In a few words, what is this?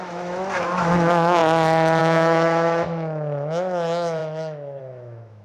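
rally car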